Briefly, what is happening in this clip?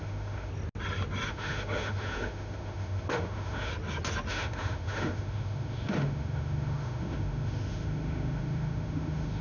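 Water poured and sloshed by hand in a stainless-steel bowl, with scattered clicks and two sharp knocks of a utensil on the bowl, over a steady low hum.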